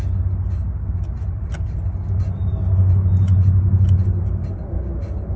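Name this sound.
rumble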